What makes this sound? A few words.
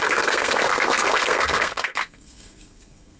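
plastic pieces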